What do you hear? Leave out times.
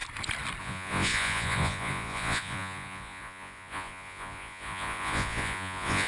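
River water lapping and splashing against a boat hull close to the microphone.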